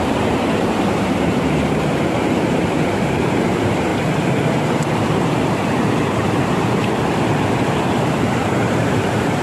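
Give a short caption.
Steady rush of a shallow rocky stream spilling over small cascades.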